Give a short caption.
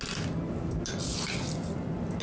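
A metal spoon clinking and scraping against a small glass bowl and tall glasses as crushed ice is scooped out and spooned onto smoothies: a handful of separate sharp clinks and scrapes.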